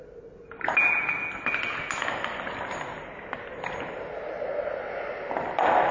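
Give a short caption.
Soft metallic pings and chime-like taps, with short ringing tones.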